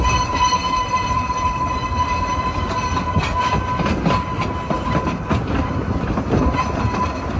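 Narrow-gauge train carriage rolling over jointed track, with irregular knocks from the rail joints over a low rumble. A steady high-pitched squeal, the wheel flanges grinding on the curve, runs through most of it and fades out near the end.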